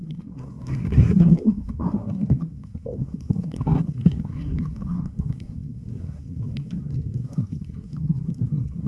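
Muffled underwater sound picked up by a camera held below the surface: a steady low rumble of moving water, with scattered clicks and a couple of short falling gurgles.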